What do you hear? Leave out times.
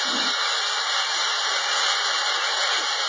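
Steady hiss of a propane jet fire burning from a stationary tank, mixed with the spray of fire hose streams played onto it.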